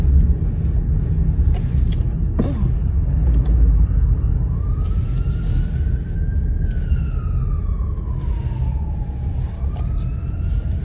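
Steady low rumble inside a car, with an emergency vehicle's siren wailing from about five seconds in: one slow rise, a long fall, then the start of another rise near the end.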